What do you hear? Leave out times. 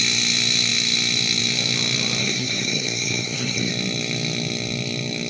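Hermetic refrigerator compressor, rigged as a vacuum pump, running with a steady hum and a hiss of air.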